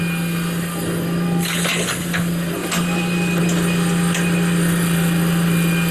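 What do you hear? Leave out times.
Daewoo Solar 200W wheeled excavator's diesel engine running under hydraulic load.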